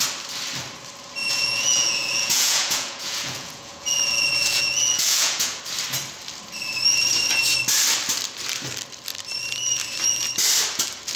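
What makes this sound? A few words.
packing machine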